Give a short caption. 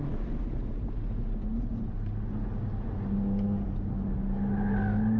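Toyota GR Corolla's turbocharged 1.6-litre three-cylinder engine, heard from inside the cabin under hard driving. Its revs climb in three long pulls and drop away in between as the throttle is lifted.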